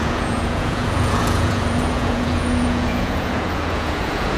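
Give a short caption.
Road traffic.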